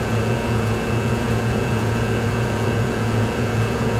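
Steady mechanical hum of a crane's motor as it carries a hanging load, a low drone with a hiss over it.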